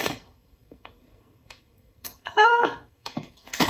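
A woman's short exclamation, "Ah!", with a falling pitch about two and a half seconds in. Before it, at the very start, the crinkle of a plastic candy wrapper dies away, and a short burst of noise comes near the end.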